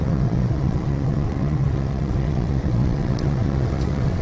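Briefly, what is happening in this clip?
Steady low rumble of a car being driven on an open road, heard from inside the cabin: engine and tyre noise.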